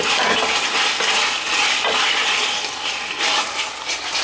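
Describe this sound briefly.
Pork tocino frying in oil in a stainless steel pot, sizzling steadily, while a wooden spatula stirs and scrapes the pieces around the pan with frequent clicks and scrapes.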